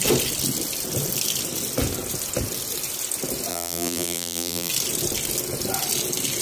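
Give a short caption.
Water pouring from a top-load washing machine's inlet into the tub and splashing onto the laundry as the tub fills: a steady rushing hiss with a few louder splashes.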